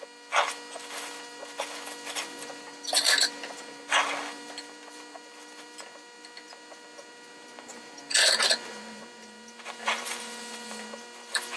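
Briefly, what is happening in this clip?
Torch-soldering a brass band onto a spun brass lamp top: a faint steady hum under about a dozen short, irregular scrapes and taps of metal as the work is handled.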